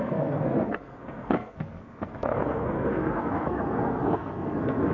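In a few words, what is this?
skateboard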